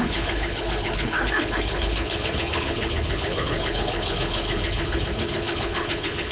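A steady low mechanical hum, like a motor running, with a few faint words near the start.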